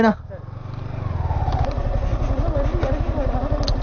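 Yamaha R15 V4's single-cylinder engine pulling away, the revs and loudness climbing about a second in, then running steadily under throttle.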